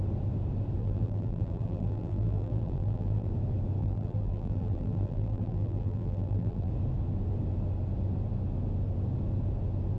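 Inside a car's cabin while driving at speed: a steady low engine drone under tyre and wind noise, holding even throughout.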